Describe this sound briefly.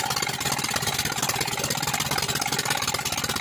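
Belt-driven 'Peter' stationary diesel engine running steadily at an even speed, a constant low hum with no change in pitch.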